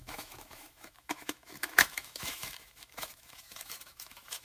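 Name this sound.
plastic wrapper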